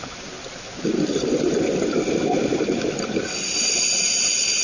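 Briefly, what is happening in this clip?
Scuba diver breathing through a regulator underwater. Short hissing inhalations alternate with longer stretches of bubbling exhalation, about four breaths in slow succession.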